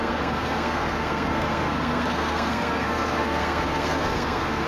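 Steady hum of the dive boat's machinery, with water churning and splashing at the stern where fish are feeding at the surface.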